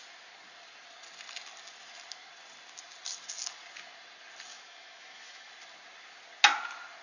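A budgie's beak nibbling and crunching a balsa wood chip: quiet scattered crackles, busiest a little past the middle. One sharp knock near the end is the loudest sound.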